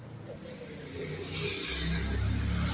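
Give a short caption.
A car driving past on the street.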